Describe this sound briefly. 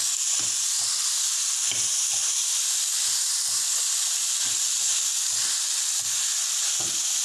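Sliced winged beans frying in hot oil and chilli paste in a stainless steel wok.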